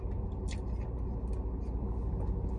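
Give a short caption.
Steady low hum of a car's idling engine, heard inside the cabin, with a few short clicks and chewing noises from eating.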